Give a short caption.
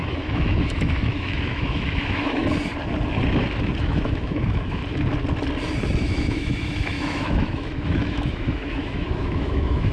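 Mountain bike rolling along a gravel forest track: steady wind buffeting on the microphone over the rumble of the tyres on the gravel.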